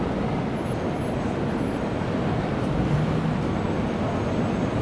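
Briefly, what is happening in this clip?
Busy city street traffic: a steady, even wash of noise from cars, taxis and vans moving through an intersection.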